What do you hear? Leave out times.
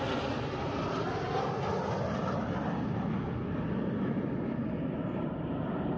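Loud, steady jet noise from a formation of six jet aircraft flying past, with a faint pitch that slowly bends down and back up as they pass.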